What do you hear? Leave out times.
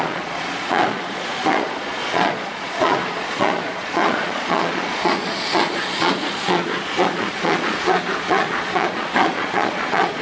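Steam locomotive starting a train, heard from a carriage behind it.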